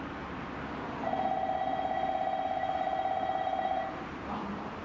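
Station platform train-approach warning bell, a rapid electric trill on a steady pitch, rings for about three seconds, starting about a second in, announcing an arriving train.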